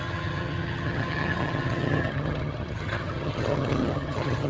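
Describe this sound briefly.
Small scooter engine under hard throttle while being ridden over rough dirt, its revs climbing and dropping again and again.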